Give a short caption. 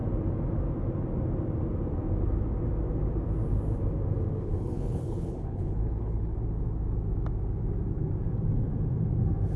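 Steady engine and road noise heard inside the cabin of a Renault Espace on the move.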